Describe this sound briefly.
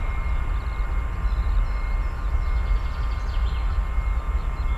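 Embraer E190's twin turbofan engines roaring as the jet lands and slows on the runway.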